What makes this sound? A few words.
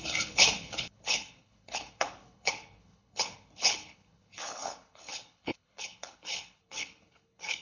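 spoon on pan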